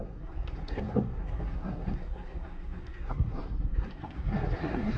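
Wind rumbling on the microphone and water slapping against a bass boat's hull, with scattered light clicks and knocks from the deck.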